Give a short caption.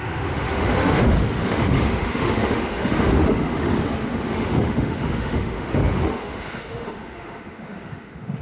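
Eight-car JR West 225 series and 223 series electric train running through the station at speed, its wheels clattering over the rail joints.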